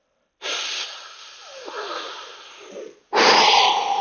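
A man's heavy breathing while holding a tight hip stretch: a long breathy exhale, then about three seconds in a sudden, loud, forceful breath out that fades away.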